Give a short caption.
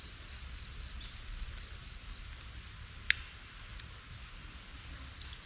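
Outdoor ambience.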